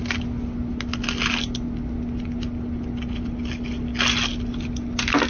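A small clear plastic bag crinkling and rustling as fingers squeeze and work it, with a few light clicks from the tiny plastic ice cubes inside, over a steady low hum.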